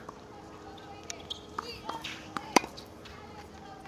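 Tennis balls being struck with rackets and bouncing during a rally: a few faint pocks, then one sharp, loud racket hit nearly three seconds in.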